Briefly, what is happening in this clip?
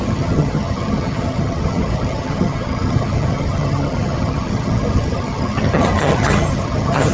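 Kintetsu electric trains coupling: a train creeps up to a standing set over a steady low hum.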